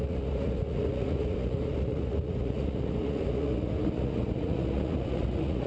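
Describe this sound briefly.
Yamaha snowmobile engine running steadily at cruising speed, over a steady low rushing noise. Its tone holds nearly level.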